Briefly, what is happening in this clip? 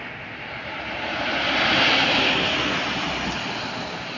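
Heavy trucks and a bus passing by on a road, their engine drone and tyre noise swelling and fading with each pass.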